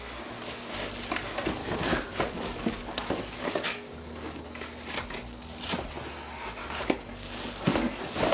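Plastic wrapping crinkling and a cardboard box rustling as heavy nonstick pans are lifted out, with irregular knocks and clinks of the cookware against the box and each other.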